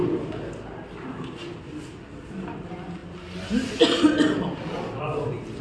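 Murmured talk of people around the table, with a loud cough about three and a half seconds in.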